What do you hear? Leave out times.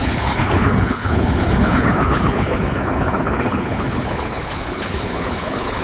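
Intermodal freight train of container and tank-container wagons passing at speed, a continuous steady noise of wheels on rails and wagons rolling by.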